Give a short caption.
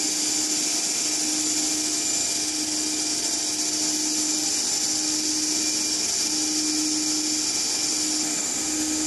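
Two motor-driven alternator sets running steadily.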